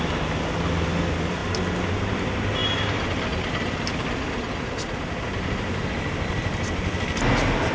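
Steady low rumble and hiss of outdoor background noise, with a few faint clicks.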